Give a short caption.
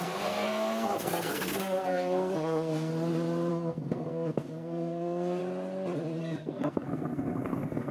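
Rally car engines revving hard at full throttle, the pitch climbing and dropping back at each gear change.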